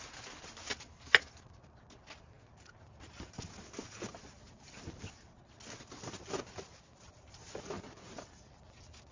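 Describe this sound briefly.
Unicycle parts being unpacked from a cardboard box: scattered knocks, scrapes and rustling of plastic wrapping and cardboard.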